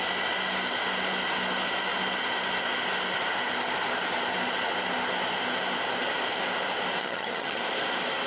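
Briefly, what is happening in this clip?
Quadcopter's electric motors and propellers whining steadily, picked up by the camera mounted on the craft: an even drone with several held tones over a constant rush.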